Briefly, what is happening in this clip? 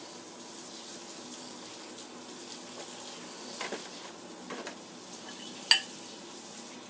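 Metal spoon and fork scraping and clinking on a plate of fried rice, with about six sharp clinks.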